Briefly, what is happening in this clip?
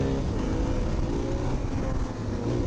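Sport quad's engine running hard at speed, revving up and down, amid other dirt bikes and quads revving in a group ride.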